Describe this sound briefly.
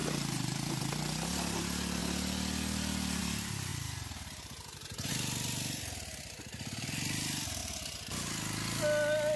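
Bajaj Pulsar 220F's single-cylinder engine revving up and down under load as the motorcycle is forced through deep mud.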